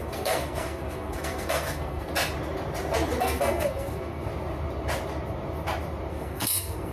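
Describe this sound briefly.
Kitchen clatter: scattered sharp knocks and clinks of utensils and cookware over a steady low hum.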